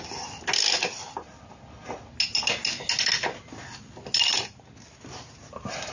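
Socket ratchet clicking in four short bursts of rapid clicks as the fittings are wound into the oil filter housing.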